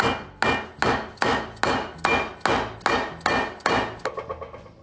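A hammer striking metal in a rapid, even series of about eleven blows, roughly two and a half a second, each with a short metallic ring, driving a grooved pin (Kerbbolzen) into a Simson engine part; the blows fade to lighter taps about four seconds in.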